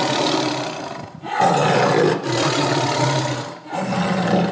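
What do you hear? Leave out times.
A big cat roaring and growling: long, rough roars one after another, separated by short breaks.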